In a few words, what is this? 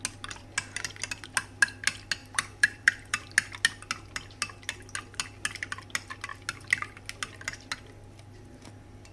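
spoon on glass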